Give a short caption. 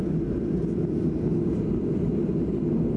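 Boeing 737-700's jet engines at low taxi power, heard from inside the cabin as a steady low drone with airframe rumble while the plane taxis.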